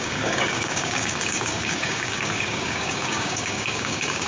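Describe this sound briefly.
Sprite poured in a thin stream into a glass over ice cubes.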